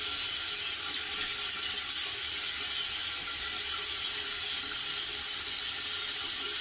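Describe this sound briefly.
Steady rush of running water, like a tap left running, unchanging throughout.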